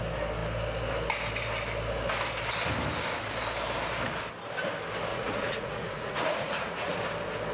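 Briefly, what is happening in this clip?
Heavy demolition machinery working.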